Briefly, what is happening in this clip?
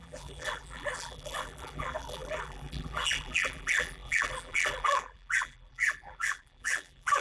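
A dog barking repeatedly.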